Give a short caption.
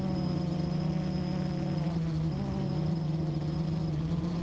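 Blade 350 QX quadcopter's motors and propellers buzzing steadily in flight, heard up close from the camera on board, the pitch wavering up and down as the throttle changes.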